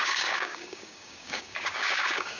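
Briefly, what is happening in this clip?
Handling noise of a rubber-gloved hand turning a rough crystal rock specimen.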